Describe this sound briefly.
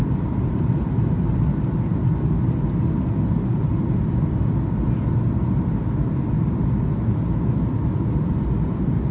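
Steady cabin noise of a Boeing 737-900 in descent on approach, heard inside the cabin: a low rumble of airflow and CFM56-7B turbofan engines, with a faint steady whine above it.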